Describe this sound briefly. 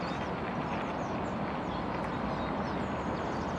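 Steady rumble of distant traffic, with small birds chirping faintly and often in the background.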